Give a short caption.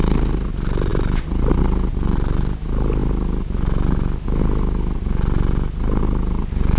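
Domestic cat purring: a steady low purr that pulses evenly with each breath in and out.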